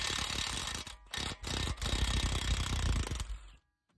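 Cordless impact wrench with a 21 mm socket hammering on a front brake caliper bracket bolt torqued to 170 foot-pounds. It hammers in two runs with a brief let-up about a second in, then stops suddenly shortly before the end.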